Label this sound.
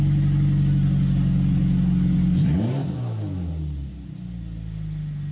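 car engine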